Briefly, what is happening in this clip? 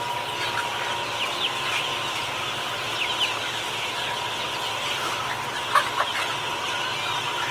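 A large flock of chickens calling at once: a dense, steady chatter of overlapping short clucks and peeps, with a faint steady tone underneath.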